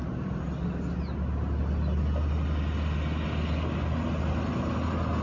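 Low, steady engine rumble of a road vehicle, growing louder about one and a half seconds in, with a faint high whine falling slowly over it.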